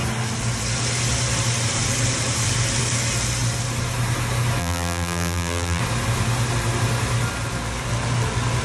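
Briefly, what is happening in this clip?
Food frying in a pan with a steady low sizzle, stirred with a utensil.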